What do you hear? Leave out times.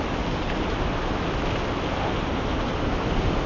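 Steady wind rushing over the microphone as a mountain bike rolls downhill on a wet gravel road, its tyres running over the gravel.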